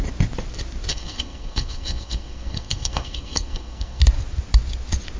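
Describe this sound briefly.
A stainless steel cuticle pusher scraping soaked, softened gel polish off fingernails: a steady run of small scratches and ticks. A few sharp clicks stand out.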